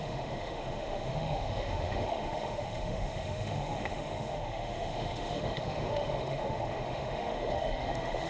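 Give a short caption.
Steady underwater ambient noise as picked up by a submerged camera: an even muffled rushing of water with a low rumble and faint scattered ticks.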